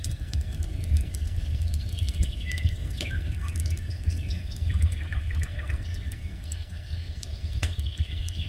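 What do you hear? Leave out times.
Wood campfire crackling, with scattered sharp pops.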